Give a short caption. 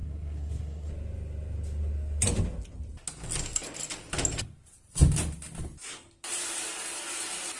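A lift's steady low hum as the cabin travels.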